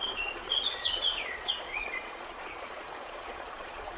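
A songbird sings a quick phrase of short whistled notes, some sliding down in pitch, in the first half, over the steady rush of a flowing stream.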